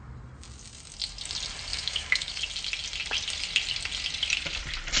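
Butter and olive oil sizzling in a hot frying pan: a steady frying hiss with scattered crackles and pops, starting about half a second in after a faint quiet moment.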